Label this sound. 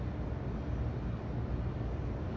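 traffic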